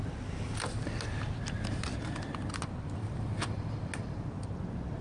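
Scattered light clicks and crackle of blue painter's tape being pulled off the roll and pressed by hand onto a dinghy's hull, over a steady low hum.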